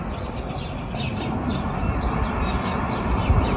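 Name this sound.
bird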